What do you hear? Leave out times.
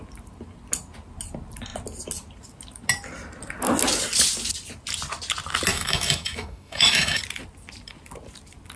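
Eating sounds: chewing, with scattered sharp clinks of chopsticks and a spoon against a ceramic bowl.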